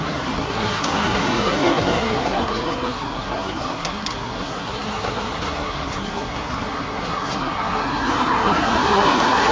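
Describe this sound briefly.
Street traffic: cars going by on a multi-lane road, the tyre and engine noise swelling and fading as each one passes.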